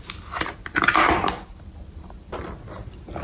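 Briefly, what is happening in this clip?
Hands handling rubber toy coin purses and squishies over a tray of slime, with their glitter and bead contents tipped out: intermittent rustling, scraping and crackling in short bursts, with brief silent gaps.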